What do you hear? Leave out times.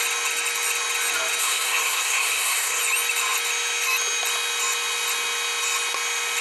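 Stepper motors of a 3040 desktop CNC router driving the gantry while a drag-knife blade cuts vinyl: a steady machine whine with a hum underneath and high tones that bend up and down as the head changes speed and direction.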